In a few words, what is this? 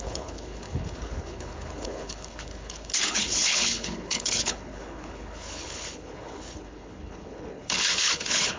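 pizza peel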